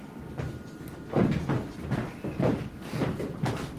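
A few loud, sharp thuds about a second apart, the loudest a little over a second in and again just past the middle, from the men leaving the stage.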